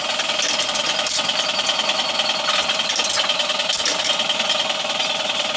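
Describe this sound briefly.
Metal tools clinking and knocking against a steel part held in a bench vise, a few sharp clinks among quieter handling, over a steady mechanical drone.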